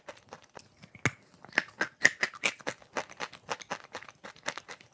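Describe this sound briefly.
Crunching and chewing of big bites of chalk coated in clay paste with chocolate pieces, a dense run of sharp crackles and crunches close to the microphone.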